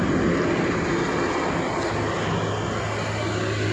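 A steady engine drone: a low hum under a wide rushing hiss, the hum growing stronger in the second half.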